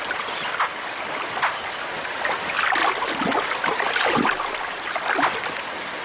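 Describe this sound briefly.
Shallow river water splashing and lapping as a mother crocodile lets her hatchlings out of her jaws into the water.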